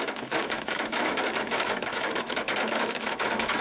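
Rain falling on a car's roof and windshield, heard from inside the car: a dense, continuous crackle of countless drop impacts.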